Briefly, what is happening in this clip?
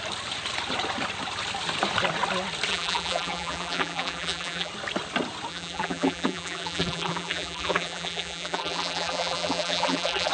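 Running water splashing and trickling, with small knocks and clicks mixed in.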